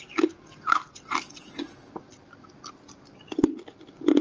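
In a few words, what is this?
ice chewing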